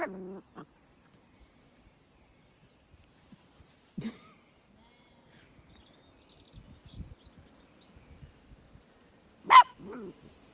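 A puppy barking at an alpaca: a few short, separate barks with long gaps, the loudest and sharpest near the end.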